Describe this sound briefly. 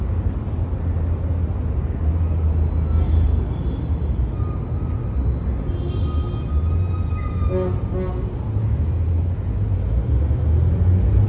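Busy road traffic with a low engine rumble, and vehicle horns tooting now and then.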